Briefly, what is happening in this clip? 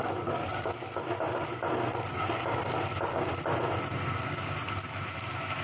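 Ginger garlic paste sizzling in hot oil in a non-stick frying pan, stirred with a spatula that scrapes across the pan in runs of quick strokes. The sizzle grows louder over time, over a steady low hum.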